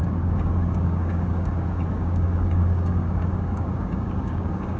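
Car cabin noise while driving: a steady low hum of engine and tyres on the road, heard from inside the car.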